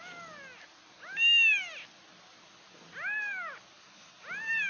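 Cat meowing four times, each meow rising then falling in pitch, the second one the loudest.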